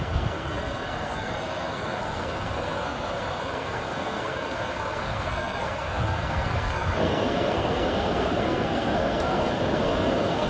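Steady rushing noise of a forest wildfire scene, with fire trucks' engines running. The sound shifts abruptly, louder and brighter, about seven seconds in.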